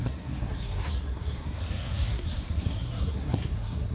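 Outdoor forest ambience: short, faint high chirping calls scattered over a steady low rumble, with a few soft clicks.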